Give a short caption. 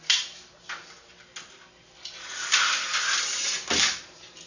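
Small plastic clicks and knocks from a slot car being handled and set down on a plastic slot car track, about ten separate clicks.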